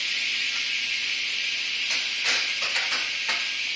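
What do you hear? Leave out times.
Sliding-table panel saw running with a steady high whine.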